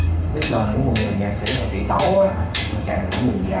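A metronome ticking steadily, about two clicks a second, keeping time for guitar practice.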